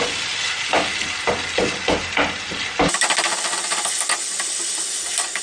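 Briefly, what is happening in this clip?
A wooden spoon stirring and mashing mackerel in tomato sauce in a non-stick pot, knocking and scraping against the pan as the food sizzles.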